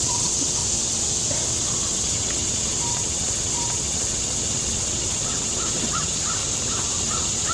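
Steady high-pitched drone of a summer insect chorus, with a few faint short bird calls, including a quick run of chirps near the end.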